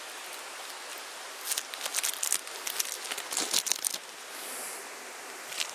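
Plastic cheese wrappers crinkling and crackling as blocks of cheese are opened with a paring knife: a burst of rapid crackles for about two seconds near the middle, and a single click later on.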